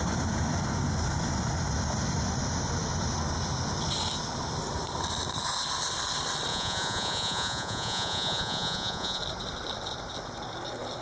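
A pair of small 16mm-scale live-steam garden-railway locomotives running past with a train, a hiss of steam with faint rapid ticking from the wheels and exhaust, growing fainter as the train moves away. A steady low rumble underneath fades out about four and a half seconds in.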